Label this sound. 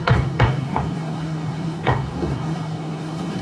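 rotary tool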